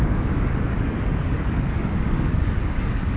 Cooks Landing, Atiu Island, Cookinseln - Pacific at midnight, high tide
Waves on the beach at a place that was signposted "Cooks Landing".It is said that James Cook first set foot on Atiu somewhere in this area. At the night of the recording there were, apart from myself, no intruders. The beach was alive with hermit crabs. The roar of the surf on the outer reef at high tide sets the background for the softer splashing and rushing of the waves on a beach consisting of seashell fragments, coral rabble and coral sand. Dummy head Microphopne facing seaward, about 6 meters away from the waterline. Recorded with a Sound Devices 702 field recorder and a modified Crown - SASS setup incorporating two Sennheiser mkh 20 microphones.
31 July 2012, 00:08